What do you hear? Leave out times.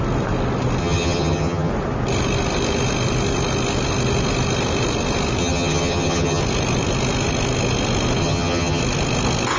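Ultrasonic cleaner running with stainless steel containers standing in its bath: a steady high hiss laced with many fine tones.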